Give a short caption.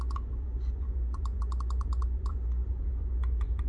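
Razer DeathAdder V2 Mini gaming mouse clicking in quick runs: its optical-switch main buttons, scroll wheel and thumb side buttons pressed by hand, over a steady low hum.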